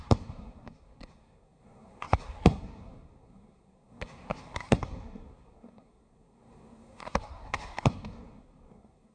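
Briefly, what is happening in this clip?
Aerial fireworks display.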